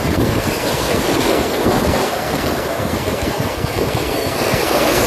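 Sea waves breaking and washing over shore rocks, with wind gusting on the microphone.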